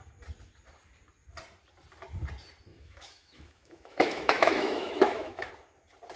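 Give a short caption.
Light clicks and knocks from handling and standing on corrugated metal roofing sheets.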